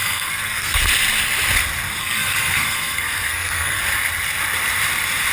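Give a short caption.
Water rushing and splashing along a sailing Hobie catamaran's hulls, with wind buffeting the microphone.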